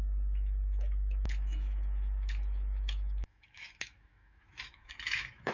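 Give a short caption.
Small clinks and taps of a glass and tableware over a steady low hum.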